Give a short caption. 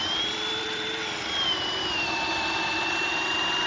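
DeWalt cordless drill boring a long bit into a carved wooden sculpture.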